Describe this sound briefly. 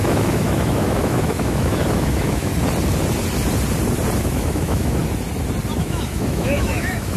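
Sea surf breaking and washing through the shallows, with strong wind buffeting the microphone, a steady loud rush throughout.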